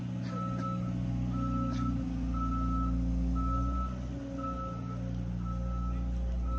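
A truck's reversing alarm beeping about once a second over the steady low rumble of its engine idling nearby.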